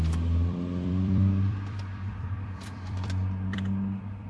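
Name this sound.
car engine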